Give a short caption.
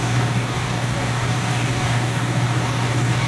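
A vessel's engine running steadily with a deep, even drone, over a continuous rushing hiss of water.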